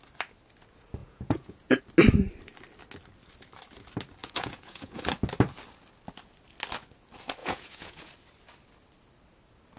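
Clear plastic sleeve and printed cards from album packaging being handled: crinkling and rustling with scattered light taps, loudest about two seconds in, fading out over the last couple of seconds.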